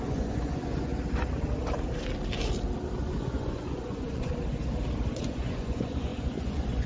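Scania R410 tractor unit's 13-litre straight-six diesel idling with a steady low rumble.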